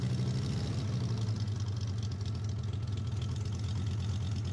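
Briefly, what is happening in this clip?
A motor vehicle's engine running steadily.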